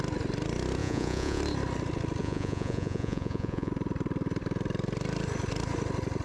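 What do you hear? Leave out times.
Harbor Freight Predator single-cylinder engine on a torque-converter mini bike running hard under way, its pitch rising and falling several times as the throttle is opened and eased off.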